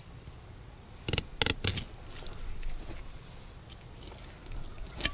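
Fillet knife cutting into a bass, with three sharp crunching clicks about one and a half seconds in and another near the end as the blade bites through scales and bone.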